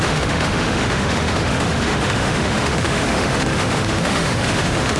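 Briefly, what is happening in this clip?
Steady, loud wind rush on the microphone and road noise at motorway speed, with a vehicle engine running under it.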